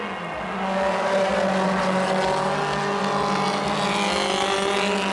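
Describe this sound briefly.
Racing car engines running hard as cars pass on the circuit.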